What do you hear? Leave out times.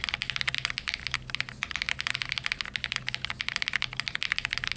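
Typing test on an Epomaker EK75 gasket-mounted mechanical keyboard with a polycarbonate plate, case and plate foam, factory-lubed Epomaker Jade Blossom linear switches and dye-sublimated PBT cherry-profile keycaps.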